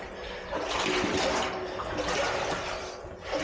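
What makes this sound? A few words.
breathing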